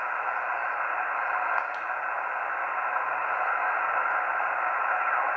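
Yaesu FT-891 HF transceiver receiving on the 12-meter band in single sideband: a steady hiss of band static through its narrow voice passband while the operator listens for replies after calling QRZ. The hiss cuts off abruptly near the end.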